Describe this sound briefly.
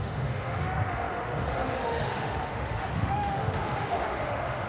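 Volleyball gym hubbub in a large, echoing hall: players' voices and chatter with scattered thumps of balls on hands and the hardwood floor.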